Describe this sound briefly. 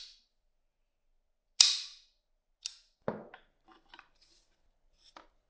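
Steel parts of a Carcano rifle being handled and fitted together during reassembly: a series of sharp metallic clicks and knocks, with a couple of duller thuds of metal set down on a wooden bench.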